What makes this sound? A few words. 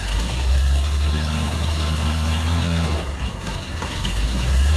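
truck engine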